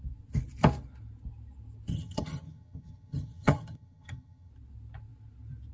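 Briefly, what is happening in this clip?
Kitchen knife slicing sausages on a wooden cutting board.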